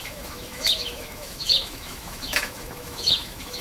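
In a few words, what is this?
bird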